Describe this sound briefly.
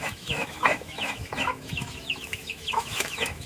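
Chickens clucking and chirping.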